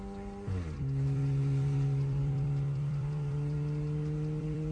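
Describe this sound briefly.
Volkswagen Jetta with a straight-through exhaust accelerating hard through the gears, heard from inside the cabin.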